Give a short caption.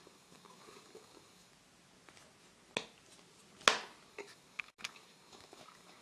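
Hands handling a plastic Kinder surprise capsule and its contents.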